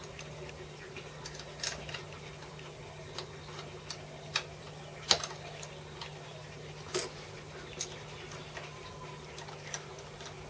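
Sparse, irregular light metallic clicks as a mini lathe's chuck and spindle are turned slowly by hand, over a low steady hum; the loudest click comes about five seconds in.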